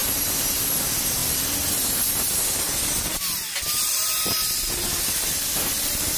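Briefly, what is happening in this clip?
Angle grinder with a thin cutting disc running under load, cutting through a square steel tube with a steady hissing whine.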